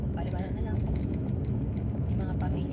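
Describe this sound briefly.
Steady low rumble of road and engine noise inside a moving car's cabin, with a woman's voice talking over it at times.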